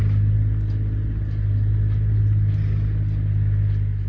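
A motor running steadily with an even, low hum.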